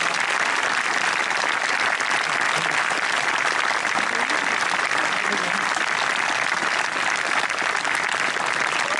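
Gallery of golf spectators applauding steadily around the green for a holed winning putt.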